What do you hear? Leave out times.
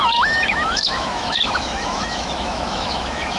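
Wild birds calling at a wetland: many short, sharp chirps with some rising-and-falling whistled calls, over a low wind rumble.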